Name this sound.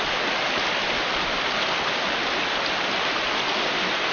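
river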